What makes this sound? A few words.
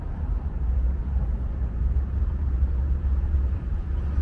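wind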